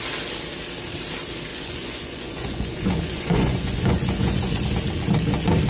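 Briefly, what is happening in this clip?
Eggs beaten with a splash of heavy cream sizzling steadily in a hot nonstick skillet as a soft scramble.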